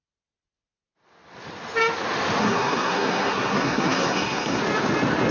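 Silence for nearly two seconds, then road traffic noise fades in with a short vehicle horn toot soon after. A brief high-pitched gliding tone comes near the end.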